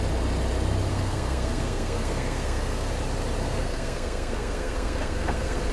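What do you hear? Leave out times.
Motorcycle running at road speed on a wet road: steady engine and road noise.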